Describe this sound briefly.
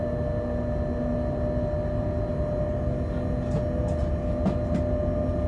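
Electric freight locomotive running, heard from inside the cab: a steady low rumble with a held electric hum.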